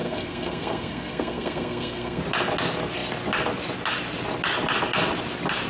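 Chalk writing on a blackboard: faint scratching, then from about a third of the way in a run of sharp taps as the chalk strikes the board, about two a second.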